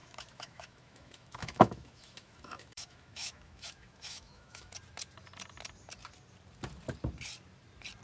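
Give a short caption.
Vegetable preparation on a wooden chopping board.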